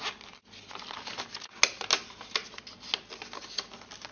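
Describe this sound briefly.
Hands rummaging through paper and a small fabric pouch: irregular bursts of rustling, crinkling and tearing with quiet gaps between.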